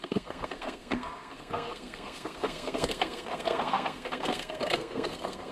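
Mountain bike rattling down a rough dirt trail: tyres running over dirt and the bike clattering with many quick clicks and knocks.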